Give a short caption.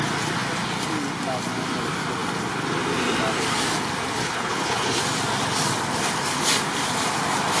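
Outdoor background ambience.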